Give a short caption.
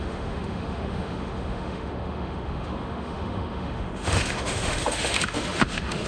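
Low steady wind and water noise.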